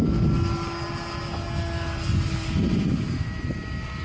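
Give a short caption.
Gyrocopter engine and propeller droning overhead, its pitch sliding slowly up and down as it passes.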